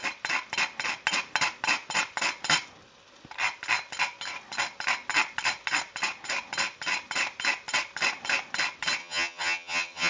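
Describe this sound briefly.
Whole nutmeg being grated on a small metal nutmeg grater.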